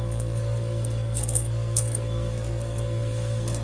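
Small metal key charms clinking lightly a few times as fingers sift through a handful of them in the palm, over a steady low hum.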